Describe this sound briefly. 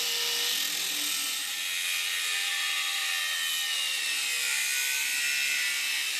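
Angle grinder with a thin cutoff disc cutting a steel plate, shrieking steadily with a wavering whine as the disc bites.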